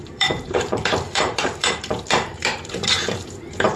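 A spoon stirring a mashed lentil and onion salad in a glass bowl, clinking and knocking against the glass about three times a second in an uneven rhythm.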